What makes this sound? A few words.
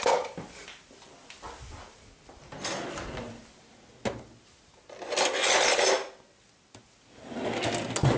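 spoon in bowl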